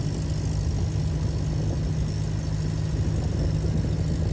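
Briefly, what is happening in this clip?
An engine running steadily close by, a continuous low drone.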